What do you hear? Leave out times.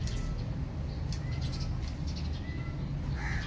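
Crows cawing.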